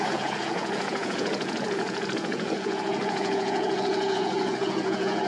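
Piston engine and propeller of a biplane in flight, running steadily and growing a little louder in the second half.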